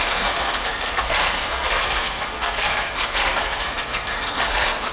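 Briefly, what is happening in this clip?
A rake of open-top freight wagons rolling past during shunting, the wheels clacking irregularly over rail joints. The clatter gradually grows fainter.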